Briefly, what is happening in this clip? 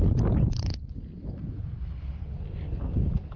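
Wind rumbling on the camera microphone.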